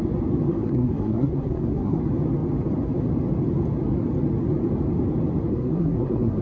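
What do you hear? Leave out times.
Steady in-flight cabin drone of a Boeing 737-800: its CFM56-7B engines and the rush of air along the fuselage, a loud, even low rumble that does not change.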